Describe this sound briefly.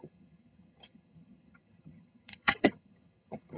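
Utility knives being handled and set down on a tabletop.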